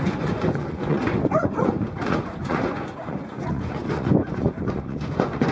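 Sheep being unloaded from a truck by working kelpies: a continuous jumble of knocks and clatter, with a few short animal calls.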